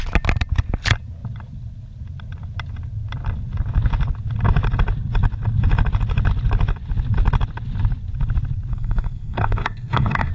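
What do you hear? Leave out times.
Vehicle driving slowly over a rough dirt road, heard from inside the cab: a steady low rumble of engine and tyres with frequent rattles and knocks as it jolts over bumps.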